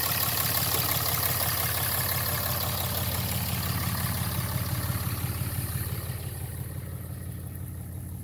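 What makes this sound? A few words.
diesel engine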